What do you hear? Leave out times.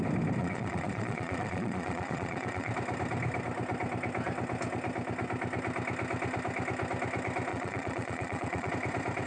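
Kamco power tiller's single-cylinder diesel engine catching after hand-cranking.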